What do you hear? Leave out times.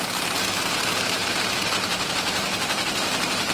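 Supercharged nitromethane-burning V8 engines of a Funny Car and a Top Fuel dragster idling during the pre-race warm-up, a loud, steady, rapid crackle.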